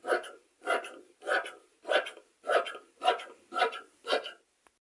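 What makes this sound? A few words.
scissors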